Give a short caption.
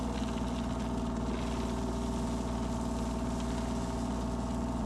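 Engine of a compact landscaping machine running steadily, with several passages of rough scraping and rattling as decorative stone is scooped and loaded.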